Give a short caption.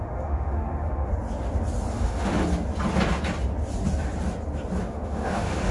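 Chunks of broken stone and concrete being dropped into a steel wheelbarrow, clunking against the tray and each other in scattered clusters.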